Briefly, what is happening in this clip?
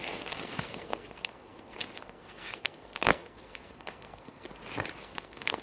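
Plastic packaging crinkling and folded fabric rustling as printed suit pieces are handled and stacked, in irregular bursts, with a couple of sharp clicks.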